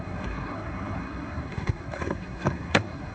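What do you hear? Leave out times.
Steady low rumble, with a few light clicks and knocks as a hand handles the front seat's headrest.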